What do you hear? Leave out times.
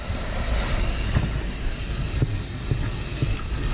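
Steady low rumble of a fire engine running at the scene.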